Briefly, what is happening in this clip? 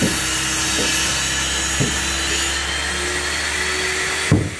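Handheld electric trim router whining as it trims the plywood edges of a subwoofer cabinet.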